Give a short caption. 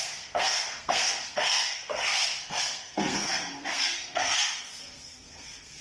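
Wallpaper being smoothed onto a wall.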